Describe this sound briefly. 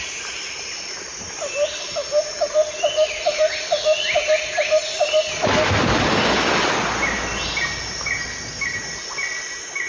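Birds calling in quick, evenly repeated chirps and sweeping notes.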